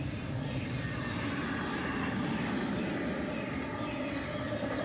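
Intermodal freight cars of a fast-moving BNSF train passing close by, double-stack container cars and then trailer-carrying flatcars: a steady, loud rumble and rattle of wheels on the rails.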